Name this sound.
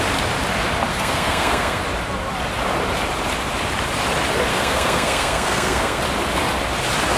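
waves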